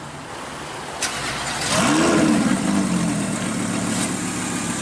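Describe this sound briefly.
Aston Martin DB11 engine accelerating past.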